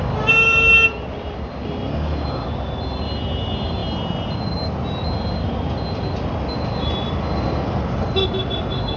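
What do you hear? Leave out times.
Bajaj CT 125X motorcycle riding in slow, crowded traffic: steady engine and road noise.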